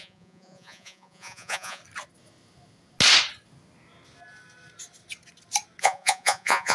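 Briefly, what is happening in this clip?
Latex balloons squeezed by hand until they burst.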